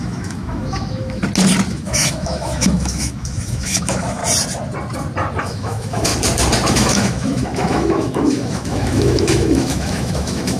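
A thin metal awl clicking and scraping against a plastic bottle cap as a hole is pierced through it, with a few sharp clicks about a second in and a cluster of clicks past the middle. Low bird cooing repeats in the background in the second half.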